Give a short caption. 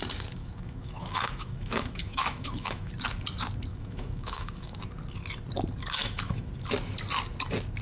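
A thin slab of ice being bitten and chewed: an irregular string of sharp, crisp cracks and crunches, with a few much louder bites.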